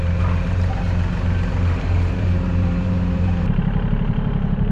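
A milking machine runs with a low hum that swells about twice a second. About three and a half seconds in, this gives way to a small tractor's engine running with a fast, even beat.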